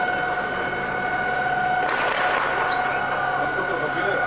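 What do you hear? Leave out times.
A steady, unchanging high-pitched tone sounds throughout.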